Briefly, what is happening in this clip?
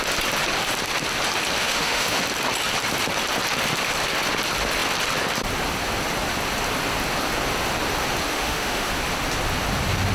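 Hail and rain pelting clay roof tiles: a dense, steady patter of countless small impacts.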